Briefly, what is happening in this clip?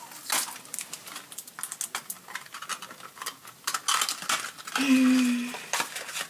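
Small plastic blind-bag wrapper of a Minecraft mystery minifigure crinkling and clicking as fingers pick and tear it open, in irregular sharp rustles.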